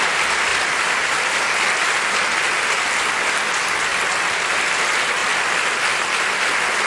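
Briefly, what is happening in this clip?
Large audience applauding in a concert hall.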